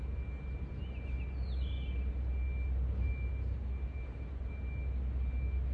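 Outdoor ambience: a steady low rumble with a faint, high-pitched beep tone that switches on and off, and a few brief chirps about one and a half seconds in.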